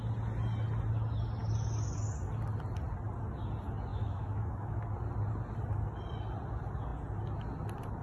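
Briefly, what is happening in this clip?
Outdoor ambience: a steady low rumble.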